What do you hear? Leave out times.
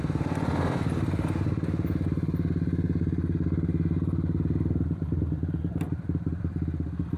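Honda CBR150R's single-cylinder four-stroke engine running at low speed on a rough dirt track.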